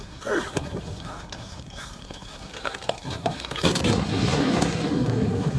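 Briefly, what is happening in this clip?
Mountain bike riding fast on dirt singletrack: wind rushing over the camera microphone and knobby tyres rolling on dirt, with frequent clicks and rattles from the bike over bumps. The rush swells and fades as speed changes.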